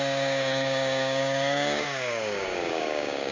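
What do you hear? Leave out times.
Two-stroke chainsaw cutting through a felled tree trunk at full throttle.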